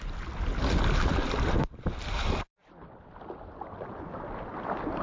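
Wind buffeting an action camera's microphone while kayak paddles splash through choppy sea water, with a sharp knock about two seconds in. The sound cuts out for a moment just after, then returns as quieter water lapping and paddle splashes.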